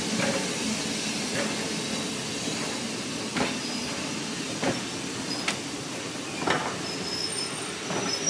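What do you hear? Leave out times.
Steam train departing: a steady hiss of steam that slowly fades as the locomotive draws away.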